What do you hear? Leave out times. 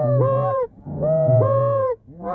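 Goose calls.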